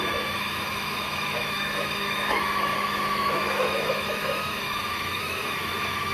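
Electric spin scrubber's motor running with a steady whine, its pitch wavering slightly, as the spinning pad scrubs wet, soapy tiles.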